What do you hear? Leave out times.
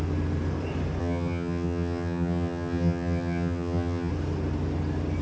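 Giken Silent Piler hydraulic press-in pile rig and its power unit running with a steady, loud, low engine and hydraulic drone.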